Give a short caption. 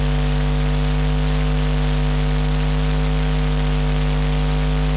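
Steady electrical mains hum, several steady tones over an even hiss.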